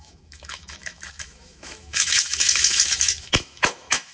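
Hands handling objects: a short burst of fast crackling, like plastic or paper being crumpled, about two seconds in, then three sharp taps in quick succession.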